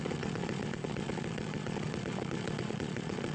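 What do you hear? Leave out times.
Ported Homelite Super XL-925, an 82cc two-stroke chainsaw, idling steadily through its new muffler with an even, regular firing beat.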